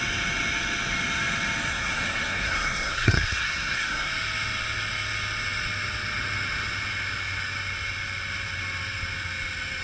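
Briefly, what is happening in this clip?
Zipline trolley pulleys running along the steel cable.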